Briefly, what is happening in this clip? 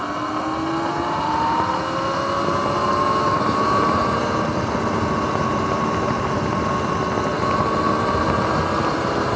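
Sur-Ron X electric dirt bike's motor and drive whining.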